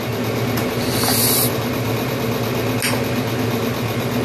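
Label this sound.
eating seafood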